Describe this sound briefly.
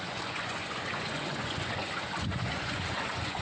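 Steady flow of swimming-pool water running over tiled steps and into the overflow gutter.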